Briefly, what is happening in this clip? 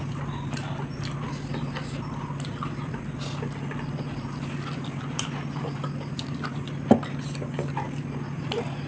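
Close-up eating sounds: soft chewing and scattered small mouth and finger clicks as rice is eaten by hand.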